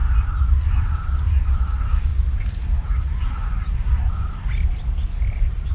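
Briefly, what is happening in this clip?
Insects buzzing steadily at a high pitch, with runs of fast pulsing chirps.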